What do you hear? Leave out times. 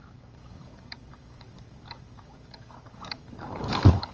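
Light, irregular clicks and rattles of a fishing rod and reel being handled aboard a small plastic boat, over a low steady rumble.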